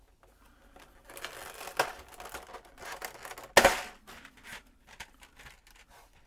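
Clear plastic tray of keyboard key switches being opened: the plastic cover crinkles for a couple of seconds, then a sharp snap just before four seconds in as the lid comes free, followed by light clicks of the switches being handled.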